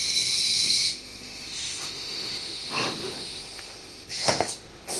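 Hobby servo motors in a homemade robotic arm whirring in short, high-pitched bursts as the gripper lifts a clump of weeds and swings it over onto the robot. The longest burst comes at the start and lasts about a second and a half, followed by four shorter ones.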